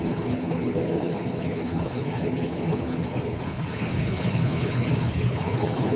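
Turboprop airliner's engine and propeller running steadily while the aircraft taxis on the runway, heard from inside the cabin: a dense, even hum with a thin high whine above it.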